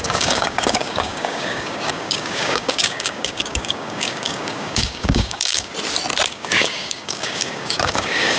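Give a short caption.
Fixed-blade knife striking down into small sticks laid on a log, splitting them into kindling: an irregular run of sharp wooden knocks and splitting cracks.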